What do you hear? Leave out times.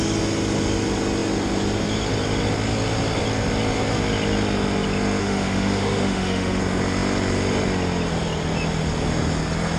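Hisun 450cc ATV's single-cylinder engine running under way, its pitch rising and falling with the throttle.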